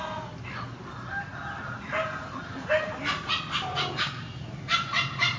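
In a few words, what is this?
chicken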